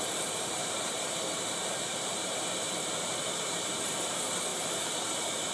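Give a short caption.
Hendey metal lathe running under a cut, the tool peeling a continuous curled chip off the spinning workpiece: a steady machine hiss and running noise.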